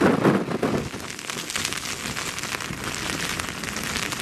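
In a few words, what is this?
jet airliner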